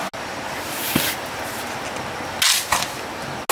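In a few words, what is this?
wood chopping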